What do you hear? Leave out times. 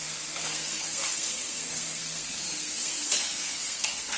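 Boiled beef shank and oxtail pieces sizzling in hot oil in an aluminium wok as they are browned, a steady hiss.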